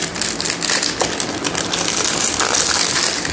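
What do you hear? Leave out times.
Clear plastic packet crinkling and crackling as it is handled by hand, with many small sharp crackles.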